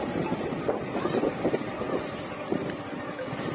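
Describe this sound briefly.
Motorcycle engine running steadily as the bike rides along, with a dense low rumble.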